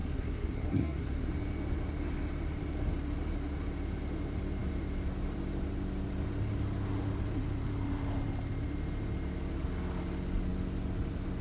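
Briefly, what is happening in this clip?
Motorcycle engine running at road speed, heard from the bike being ridden, over a low rumble of wind and road noise.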